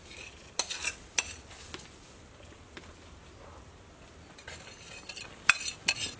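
Metal ladle scraping and tapping against a plate and the rim of a steel soup pot. It gives sharp clinks and scrapes in short clusters, around a half to one and a half seconds in and again in the second half, with quiet between.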